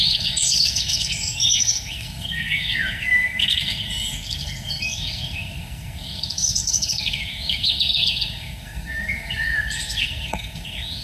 Soundscapes > Nature
20250418 15h00-16h44 - Gergueil forest chemin de boeuf
Subject : One of a few recordings from 10h37 on Friday 2025 04 18, to 03h00 the Saturday. Date YMD : 2025 04 18 Location : Gergueil France. "Chemin de boeuf". GPS = 47.23807497866109, 4.801344050359528 ish. Hardware : Zoom H2n MS mode (decoded in post) Added wind-cover. Weather : Half cloudy, little to no wind until late evening where a small breeze picked up. Processing : Trimmed and Normalized in Audacity.
Gergueil, nature, forret, field-recording, spring, ambience, birds, Forest, windless, 2025, Zoom-H2N, country-side, Bourgogne-Franche-Comte, H2N, ambiance, Rural, April, Mid-side, 21410, Cote-dor, France, MS